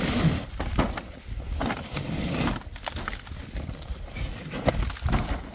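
Irregular knocks and clicks over rustling.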